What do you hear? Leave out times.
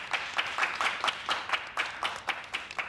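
A small group of people clapping.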